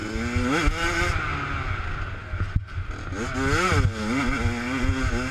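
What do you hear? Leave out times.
Minibike engine heard close up from on board, revving up and falling back again and again as the rider accelerates and slows along a rough dirt trail. Scattered knocks and rattles come from the bike over bumps, under a steady low rumble.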